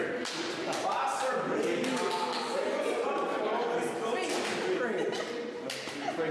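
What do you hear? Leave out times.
Several people talking and laughing at once, with scattered sharp hand claps and slaps coming irregularly throughout from a gesture-based counting game.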